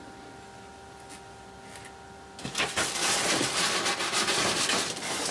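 Tissue paper packing rustling and crinkling as it is handled, starting about halfway in after a quiet moment and loudest near the end.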